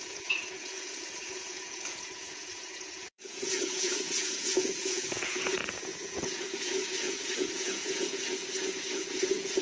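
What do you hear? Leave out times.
Chopped tomato and onion sizzling steadily in hot oil in an aluminium pot, stirred with a wooden spoon that scrapes and now and then knocks against the pot.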